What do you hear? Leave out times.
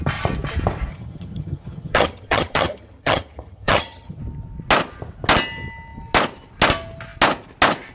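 Handgun fired in quick strings by a competitor shooting a stage.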